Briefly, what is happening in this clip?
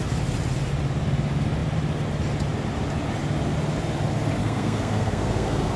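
A steady low mechanical hum, like a motor running, over outdoor street noise.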